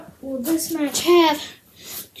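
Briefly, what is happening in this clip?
A child's voice speaking in two short bursts, the words mostly unclear.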